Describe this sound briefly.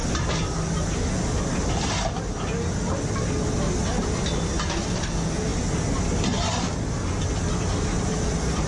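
Cab noise of the LNER Class A4 steam locomotive 60009 running, a steady rumble and steam hiss around the open firehole. Coal is shovelled into the firebox.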